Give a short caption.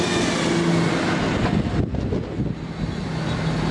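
A line of large tractors driving past one after another, their diesel engines running loudly and steadily, with the engine note shifting as each tractor comes close and goes by.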